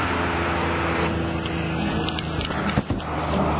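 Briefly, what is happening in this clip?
Highway traffic on a wet road: a steady hiss of tyres and spray.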